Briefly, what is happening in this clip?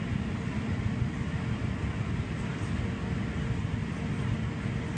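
Steady cabin drone of a Fokker 50's twin turboprop engines and propellers, heard from a seat by the wing on approach to landing.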